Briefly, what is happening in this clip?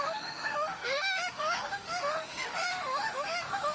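A flock of geese honking continuously as they fly off, many short overlapping calls.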